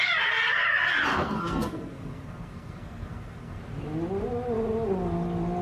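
A cat gives a loud, harsh cry lasting about two seconds. From about three and a half seconds in comes a long, low yowl that rises briefly and then holds steady, the sound of a cat warning off another cat.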